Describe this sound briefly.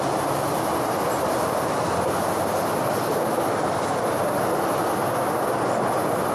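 Riverside ambience: insects trilling in a steady high-pitched drone over a steady low rush of background noise.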